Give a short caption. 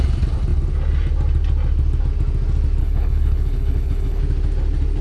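Honda XR100 dirt bike's single-cylinder four-stroke engine running as the bike rides close by, under heavy low wind rumble.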